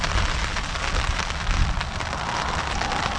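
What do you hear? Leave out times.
Rain falling steadily in a dense patter, with wind rumbling on the microphone.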